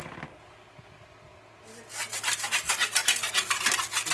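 A flat metal scraper rubbed hard back and forth over a granite countertop around the empty faucet mounting holes, scraping off old grime and residue. One short stroke comes near the start, then about two seconds in a fast run of strokes begins, several a second.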